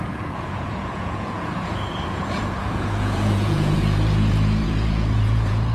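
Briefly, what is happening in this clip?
Roadside traffic noise.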